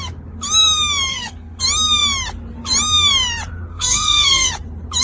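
Young kitten meowing over and over, about once a second: five high-pitched meows, each rising and then falling in pitch.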